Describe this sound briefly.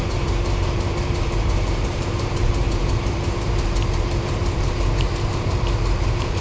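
Passenger train rolling by at close range with a steady low rumble.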